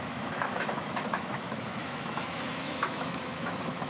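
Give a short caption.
Volvo 210 tracked excavator travelling close by.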